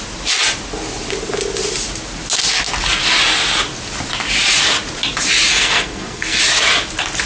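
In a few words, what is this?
pet brush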